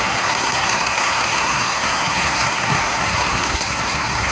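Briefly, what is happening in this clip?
The DT466 inline-six diesel of a 2007 International 4400 dump truck idling steadily.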